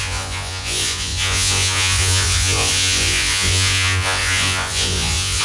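Water running from a hose and splashing over a dog's wet coat and onto the plastic floor grates as the dog is rinsed, a steady hiss of spray and splatter.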